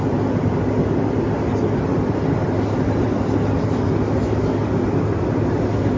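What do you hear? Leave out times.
Steady airliner cabin noise, an even rush of engine and air, with faint rustling and scratching of fingernails on a paper napkin.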